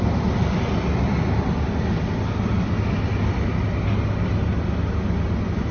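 Scania 94D truck's diesel engine idling steadily at about 500 rpm, heard from inside the cab.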